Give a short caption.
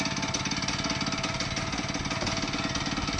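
Chainsaw running continuously while cutting into the trunk of a dead tree, its pitch wavering as the chain bites.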